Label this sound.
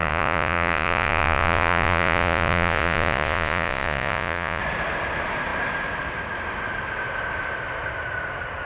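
jet engine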